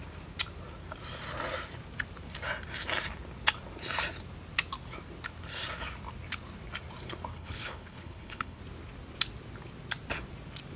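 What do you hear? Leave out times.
A man eating fish head soup from a wooden spoon, close to the microphone: wet chewing with many small mouth clicks and lip smacks, and short slurps now and then.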